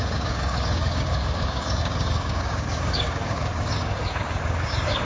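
IMT 558 tractor's diesel engine running steadily at low throttle while pulling a three-furrow 11-inch mouldboard plough, growing a little louder near the end. Short high chirps sound over it.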